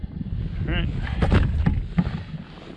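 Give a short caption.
Wind rumbling on the microphone, with a few sharp knocks and clatters of gear being handled on a plastic kayak.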